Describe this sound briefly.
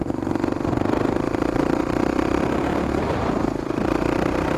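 Honda Tornado 250's single-cylinder four-stroke engine, fitted with an aftermarket exhaust, heard from on board while riding.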